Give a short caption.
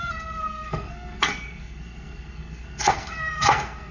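Chef's knife chopping an onion on a wooden cutting board.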